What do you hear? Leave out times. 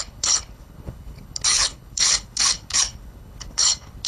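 Hand file deburring the hacksaw-cut edges of small steel flat-bar plates.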